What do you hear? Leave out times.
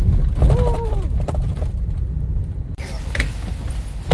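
Low road rumble inside an electric delivery van's cab while driving over a rough rural concrete road.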